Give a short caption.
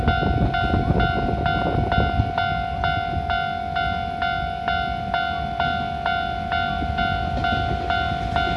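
Japanese level-crossing warning bell ringing continuously. A Nankai 9000 series electric train passes through at speed.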